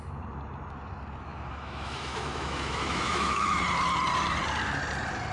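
All-wheel-drive hybrid dirt bike riding past over a grass yard, its wheels spinning and churning up the turf. The drive and tyre noise rises, with a whine in it, as the bike passes close about two and a half to three and a half seconds in, then fades.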